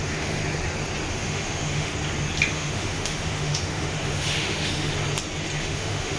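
Piyaju (lentil and onion fritters) sizzling as they deep-fry in hot oil, over a low steady hum. A few sharp pops and spatters come through, the busiest about four and a half seconds in as a second fritter goes into the oil.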